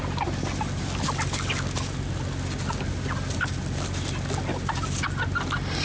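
Cornish Cross broiler chickens foraging, with faint, scattered short clucks and peeps over a low steady background hum.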